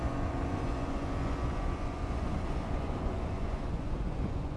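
KTM 125 Duke's single-cylinder four-stroke engine running through a LeoVince exhaust with the dB killer removed, holding a steady pitch while cruising at about 90 km/h, with heavy wind rush on the microphone.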